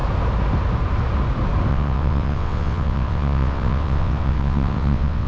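Steady low rumble of road and traffic noise from a moving car.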